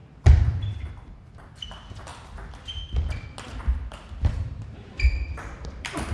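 Table tennis rally: the celluloid ball cracking off the bats and clicking on the table, one or two hits a second, with short squeaks of shoes on the hall floor between strokes.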